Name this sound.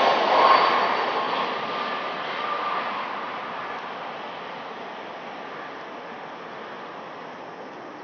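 jet airliner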